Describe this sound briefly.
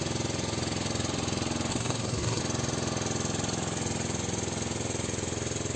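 Tour motorboat's engine running steadily as the boat cruises along the river.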